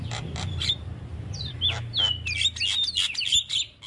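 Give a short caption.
Javan myna (jalak kebo) singing in several long bursts of rapid chattering, dense clicks and whistled notes, with short pauses between bursts.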